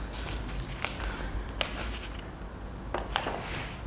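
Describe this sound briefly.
A sheet of paper being peeled off a slab of tacky block printing ink on perspex: faint sticky crackles and ticks.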